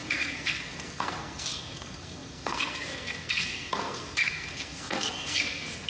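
Tennis rally: the ball struck back and forth by racquets about every 1.3 seconds, with shoes squeaking on the hard court between shots.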